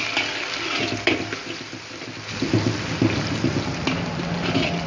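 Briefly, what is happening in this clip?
Sliced onions sizzling in hot oil in a metal wok, a steady frying hiss, with a spatula scraping and clicking against the pan as they are stirred.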